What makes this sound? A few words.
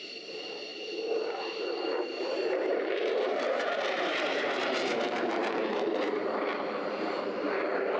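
jet aircraft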